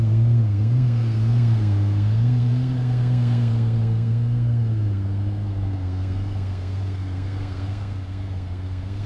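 Jet ski engine running as it speeds across the bay and away: a steady drone whose pitch wavers at first, then drops slightly and settles about halfway through while slowly fading.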